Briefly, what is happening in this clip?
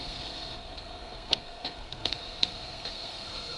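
A 1998 Nissan Cefiro's electric window motors whine as the windows are run up and down, with sharp clicks from the switches and the glass stopping several times.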